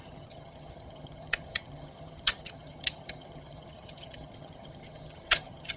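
Scattered sharp clicks and small snaps of liquid lipstick packaging being opened by hand, the loudest about five and a half seconds in, over a faint steady hum.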